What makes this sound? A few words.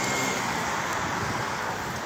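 traffic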